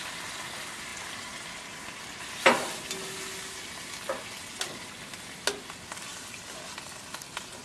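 Venison stock sizzling as it hits a hot enamelled cast-iron Dutch oven of browned rabbit pieces, a steady frying hiss throughout. A sharp knock comes about two seconds in, followed by lighter clicks and taps as the pieces are handled in the pot.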